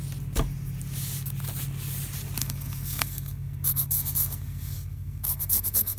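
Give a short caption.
Wooden pencil writing on lined notebook paper.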